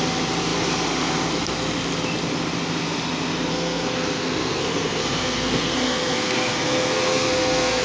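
Diesel engine of an amphibious excavator on pontoon tracks running steadily: a constant low hum under an even hiss.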